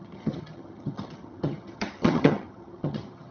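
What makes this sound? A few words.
knocks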